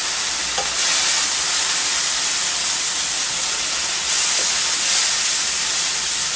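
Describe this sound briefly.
Caramelized onion slices sizzling hard in a frying pan with freshly added soy sauce, stirred with a wooden spatula that scrapes and taps the pan now and then.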